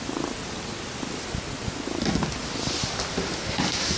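A kitten purring, faint and steady, with a few light knocks near the end.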